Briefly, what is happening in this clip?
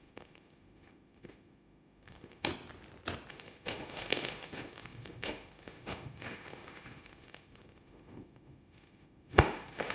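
Hands squeezing, pressing and stretching sticky slime mixed with foam beads. It makes dense crackling and small pops in bursts.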